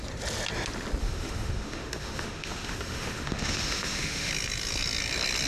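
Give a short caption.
Mountain bike rolling along a dirt trail: tyre rumble and wind on the microphone.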